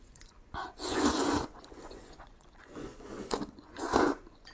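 A person slurping buckwheat noodles from a bowl: a run of noisy slurps, the longest and loudest about a second in, with two shorter ones near the end.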